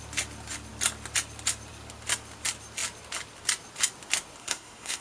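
Hand-twisted sea salt grinder grinding over the eggs: short, crisp crunching clicks about three times a second.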